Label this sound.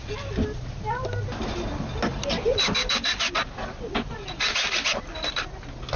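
cordless drill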